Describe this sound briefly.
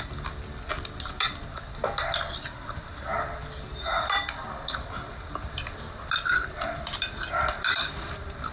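Metal spoon and fork clinking and scraping on ceramic plates as food is cut and scooped.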